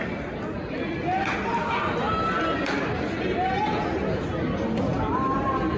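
Spectator chatter and scattered shouts from a crowd in a gymnasium, with a sharp click about two and a half seconds in.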